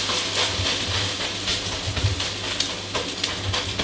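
Beaten egg sizzling in hot oil in a non-stick electric wok, with a steady hiss, while a wooden spatula stirs and pushes it about, giving short scrapes and taps against the pan.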